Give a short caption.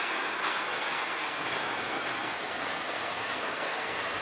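Boeing 737-800 airliner's CFM56 jet engines running loud as the plane rolls along the runway past the listener.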